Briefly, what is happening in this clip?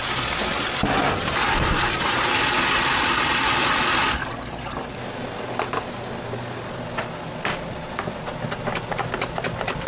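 Raw shrimp squelching and clicking as gloved hands turn them in a steel tray.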